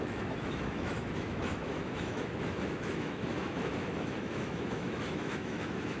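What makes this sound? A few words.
train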